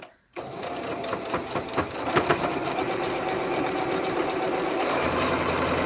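Domestic sewing machine stitching a quarter-inch seam through pieced cotton. It starts up about half a second in after a brief stop, then runs steadily with a rapid needle rattle, and a deeper motor hum joins in near the end.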